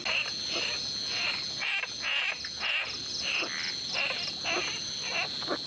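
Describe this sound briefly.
Rainforest animal chorus.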